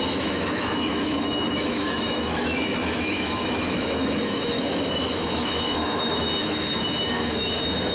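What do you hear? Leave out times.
Steel railway wheels squealing on the rails in a steady high whine as a diesel shunting locomotive moves rail wagons, with the low rumble of its engine underneath.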